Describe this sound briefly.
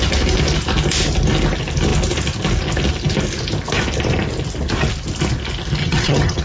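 Tteokbokki in chili-paste sauce simmering faintly in a pan on the stove, with a few light clicks of a utensil against the pan.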